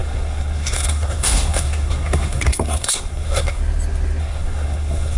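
Several sharp clicks and clacks of a clear plastic cake mould being handled and a metal spoon knocking against the cake plate, the loudest about two and a half seconds in. A steady low hum runs underneath.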